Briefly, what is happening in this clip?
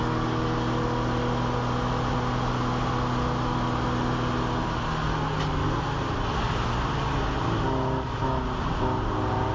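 A racing Volkswagen Beetle's air-cooled flat-four engine heard from inside the car's cabin under hard acceleration.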